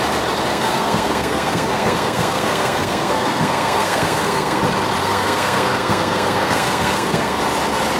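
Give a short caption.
Fishing boat's engine running steadily under way, with the bow wave rushing and splashing along the hull.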